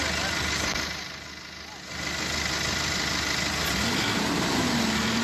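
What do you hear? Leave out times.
Minibus engine revving as the bus pulls off.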